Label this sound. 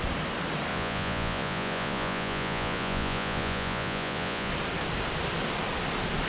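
waterfall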